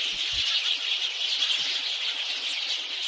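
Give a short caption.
A steady chorus of many birds chirping.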